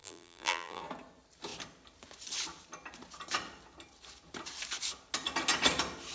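Hand ratchet wrench clicking, with scattered knocks of metal tools and parts. In the last second and a half or so it turns into a quick, steady run of clicks.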